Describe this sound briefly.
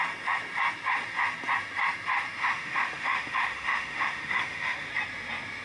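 Steam locomotive sound from a Zimo MX645R decoder loaded with a Digitrains 4MT sound project, played through the twin speakers of a 7mm-scale Ivatt 2MT model.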